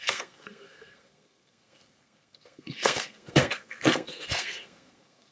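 Paper towel crinkling and crunching in the hand as a watercolour brush is blotted on it, a handful of quick crackly rustles about two and a half to four and a half seconds in.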